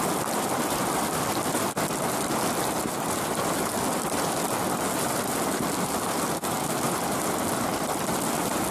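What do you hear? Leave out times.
Light rain falling: a steady hiss with a few faint ticks of drops here and there.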